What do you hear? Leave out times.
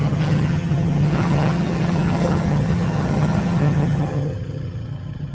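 Toyota Hilux pickup's engine working hard as the truck drives through deep mud, with its tyres churning.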